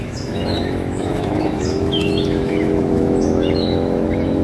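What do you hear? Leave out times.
Small mini bike motor running steadily at speed.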